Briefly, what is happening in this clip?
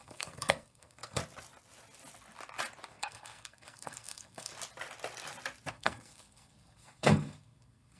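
Plastic shrink wrap being torn and crinkled off a sealed Panini Select UFC trading-card box, with the cardboard and packs handled in irregular crackles and rustles. A few sharp knocks of the box and packs set down on the table, the loudest late on.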